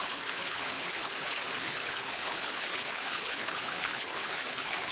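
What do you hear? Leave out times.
Steady running water like a flowing stream, with a few faint steady low tones underneath.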